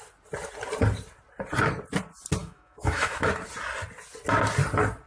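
Irregular soft knocks and scuffing as risen bread dough is taken out and set down on a flour-dusted marble worktop, the loudest knock about four seconds in.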